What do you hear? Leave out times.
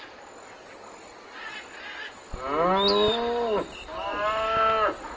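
Birds chirping and singing.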